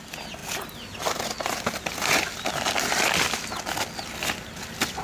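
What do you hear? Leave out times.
Woven plastic feed sacks rustling and wire-mesh cage traps rattling as they are handled.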